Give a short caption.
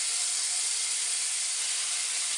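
Skewered chicken pieces in a wet green marinade sizzling in hot oil as they are laid into a non-stick frying pan.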